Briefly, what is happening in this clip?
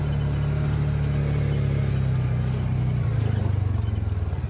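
Engine of a side-by-side UTV running as it drives, heard from inside the cab.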